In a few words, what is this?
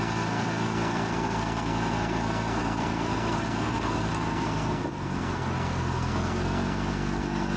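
motorboat engine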